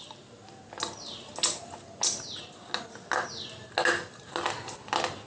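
Teeth biting into and crunching a dry, chalky piece of clay close to the microphone: a string of about eight sharp crunches. Birds chirp faintly in the background.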